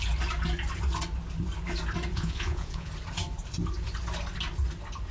Emajõgi delta, rubber tires on dock
A recording made from 2 binaural mics placed in some tires on the shore of the Peipsi lake.
Estonia, 5 August 2008, 23:04